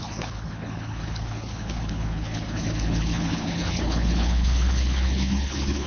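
A motor vehicle's engine runs as a steady low rumble nearby, growing louder about three and a half seconds in and then easing off, as if a car is passing.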